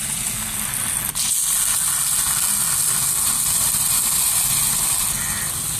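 Jalebi batter spirals sizzling as they deep-fry in hot oil in a karahi, a steady hiss that grows louder about one and a half seconds in.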